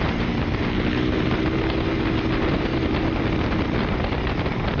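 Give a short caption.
Yamaha Mio 160cc scooter's single-cylinder engine running at riding speed, with wind noise on the microphone.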